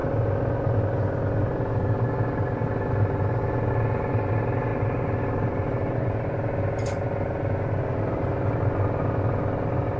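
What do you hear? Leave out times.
Steady hum and rushing noise of a kitchen stove and a wok of boiling water cooking noodles.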